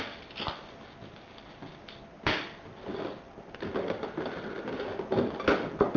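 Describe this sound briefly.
Cardboard box and plastic packaging being handled: rustling, scraping and light knocks.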